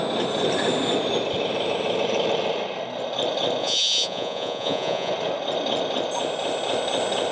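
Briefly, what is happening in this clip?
Radio-controlled Scania 8x8 tipper truck with a sound module playing a diesel engine running.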